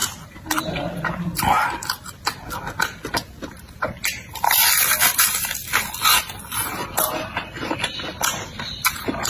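Close-up eating sounds: crunchy bites into deep-fried fritters, then chewing. Many sharp crackles and clicks come through, thickest about four to six seconds in.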